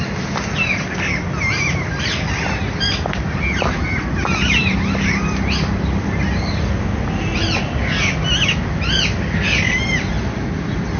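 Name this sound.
bird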